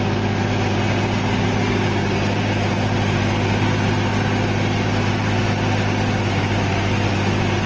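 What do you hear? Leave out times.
Fiatagri Winner F130 DT tractor's diesel engine running steadily as the tractor drives across a field, heard from inside the cab with the front window open.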